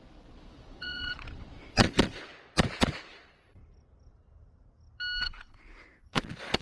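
Shot-timer start beep followed by four pistol shots in two quick pairs with a short pause between: a double tap on each of two targets, with a transition between them. The whole string repeats about four seconds later: a second beep, then two more pairs of shots.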